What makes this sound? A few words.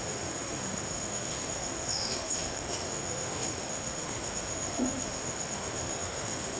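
insects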